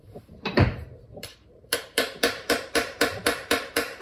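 A small hammer tapping on a Knog PWR bike light's casing: a run of about ten light, sharp taps, about four a second, starting about two seconds in. Before it comes a single knock as a tool is set down on the stone worktop.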